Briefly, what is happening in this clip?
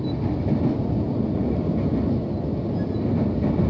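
Passenger train running fast, a steady low rumble of wheels on rails and carriage noise, heard from inside the carriage.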